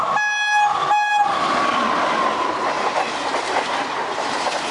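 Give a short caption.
WAP4 electric locomotive with a 14-coach passenger train passing at about 106 km/h. A steady high whine comes in on the approach and drops in pitch as the locomotive passes.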